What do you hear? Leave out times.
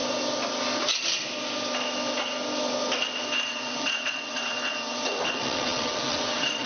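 Factory machinery running with a steady hum and scattered metal clanks and knocks.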